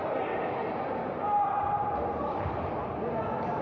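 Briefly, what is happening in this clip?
Many overlapping voices of spectators and coaches calling out, echoing in a large sports hall, with occasional dull thuds of kicks landing or feet striking the mats.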